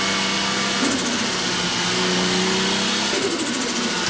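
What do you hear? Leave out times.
Toyota JZX drift car's inline-six engine, heard from inside the cabin while being driven hard on track, revving up and down with its pitch climbing and falling many times.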